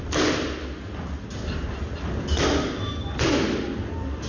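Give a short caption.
Boxing gloves smacking into focus mitts.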